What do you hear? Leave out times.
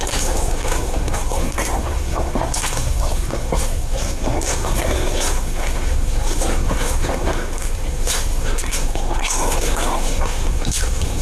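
A person eating close to the microphone: chewing and biting food.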